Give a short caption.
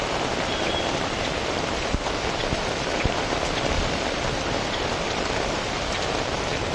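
Steady rain falling on a wet street.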